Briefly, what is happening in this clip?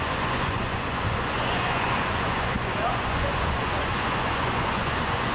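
Steady rushing noise of water pouring from a fire hydrant sheared off by a car, flooding the street.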